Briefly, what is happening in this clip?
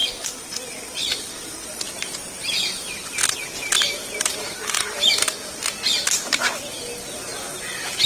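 Kitchen scissors snipping through the fins of a karimeen (pearl spot) fish: irregular sharp snips.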